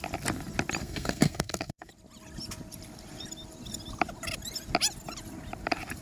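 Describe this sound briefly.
Sea water lapping and splashing against a waterproof camera held at the surface, with many sharp clicks of water hitting the housing.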